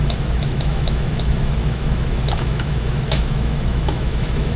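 Computer mouse and keyboard clicking: about ten sharp, irregularly spaced clicks, the loudest about three seconds in, over a steady low hum.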